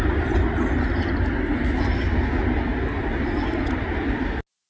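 Steady outdoor background rumble, deep and even, that cuts off abruptly about four and a half seconds in.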